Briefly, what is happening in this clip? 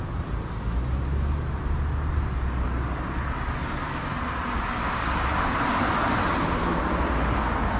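Street traffic.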